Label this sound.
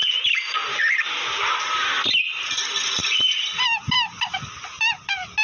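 cage bird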